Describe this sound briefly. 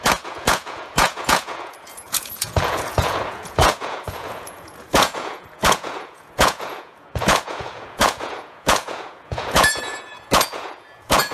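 Rapid pistol fire from a Tanfoglio Stock 2: dozens of sharp shots in quick succession, often in pairs, broken by short pauses.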